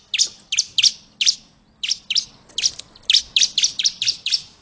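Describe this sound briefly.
Bar-winged prinia (ciblek) singing.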